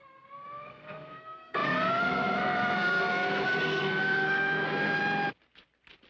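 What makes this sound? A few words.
siren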